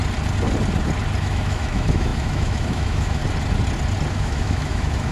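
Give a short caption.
Engines of a line of vintage tractors running together as they drive past and queue along the road, a steady low drone.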